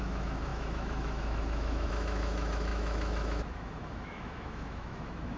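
Steady machine hum with a deep low rumble, like an engine or motor running. It drops off abruptly to a quieter background about three and a half seconds in.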